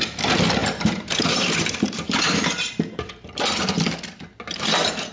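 Loose metal tools and parts clattering and clinking as they are rummaged through in a pile, in several waves of rattling.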